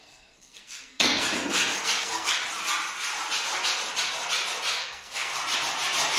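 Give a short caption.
A long-handled scraper or sanding head worked back and forth over a plaster wall to prepare it for paint.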